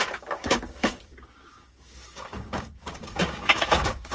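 Knocks and clatter of items being handled in a metal storage locker, as a plastic organiser box is taken out and set down on the bench. A burst of knocks comes first, then a quiet spell, then more clattering near the end.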